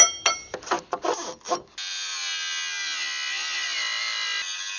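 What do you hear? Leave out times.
A power drill whining up in speed.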